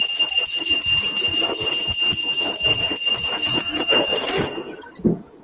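A bell ringing continuously with rapid strokes on two steady high tones, stopping about four and a half seconds in.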